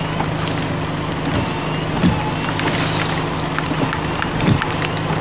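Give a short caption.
A car idling, heard from inside the cabin as a steady low hum.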